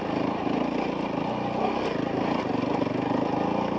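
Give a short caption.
Enduro dirt bike's engine running under the rider, revving up and down continually as the throttle is worked over rough rock.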